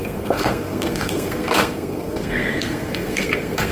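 Tarot cards being handled and laid down on a table: a few light taps and clicks, the clearest a little under two seconds in.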